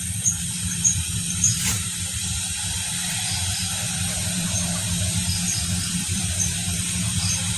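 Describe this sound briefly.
Distant jet airliners taxiing: a steady hiss over a low rumble.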